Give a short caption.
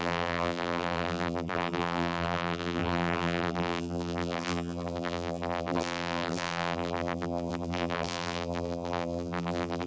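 Wild mouse roller coaster cars running on their steel track.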